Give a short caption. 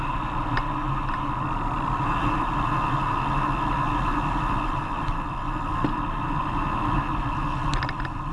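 Steady wind and road noise on a camera mounted on the handlebars of a road bike riding in a race bunch.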